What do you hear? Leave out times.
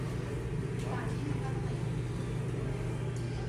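Restaurant room noise: background voices over a steady low hum.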